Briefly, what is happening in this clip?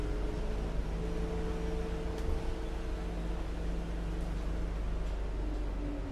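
Heuliez GX 317 GNV natural-gas city bus idling at a standstill: a steady low engine rumble with humming tones.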